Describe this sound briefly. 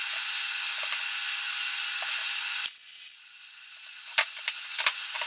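MIG welder tack-welding threaded bungs into a lower control arm.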